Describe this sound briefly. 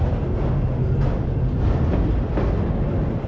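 Freight train cars rolling past, with a steady low rumble of wheels on rail and occasional sharp knocks.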